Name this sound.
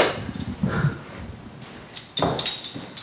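dog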